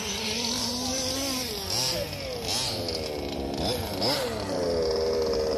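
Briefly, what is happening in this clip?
Small two-stroke petrol engines of 1/5-scale RC buggies revving up and down as they race, the pitch rising and falling with the throttle.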